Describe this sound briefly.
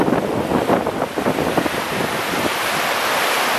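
Swollen river in flood rushing and churning, with wind buffeting the microphone.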